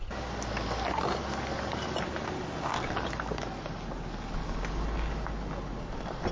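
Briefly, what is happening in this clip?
Range Rover crawling slowly down a rocky trail: a low, steady engine rumble.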